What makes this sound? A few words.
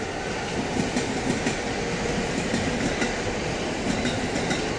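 train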